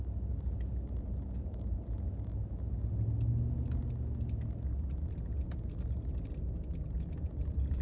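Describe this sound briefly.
A pickup truck driving on a snowy road, heard from inside the cab: steady low engine and road rumble with frequent small clicks and rattles.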